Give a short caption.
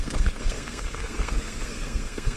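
Mountain bike descending a dry, loose downhill trail: tyres crunching and sliding over dusty dirt.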